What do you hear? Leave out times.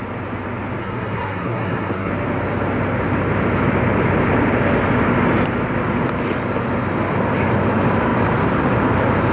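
Freightliner Classic semi truck's diesel engine idling with a steady low rumble. The sound jumps abruptly in level several times.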